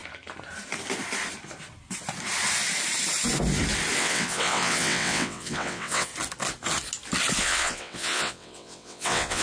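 Utility knife slicing through the packing tape on a cardboard box, with tape tearing, cardboard rustling and scraping, and short clicks. A single thump comes a little under three and a half seconds in.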